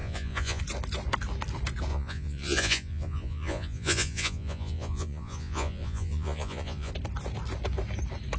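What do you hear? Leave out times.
Golden snub-nosed monkey biting and chewing an apple: a steady stream of small crunching clicks.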